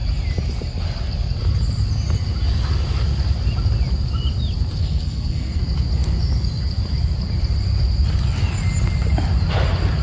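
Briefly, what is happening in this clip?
Outdoor ambience.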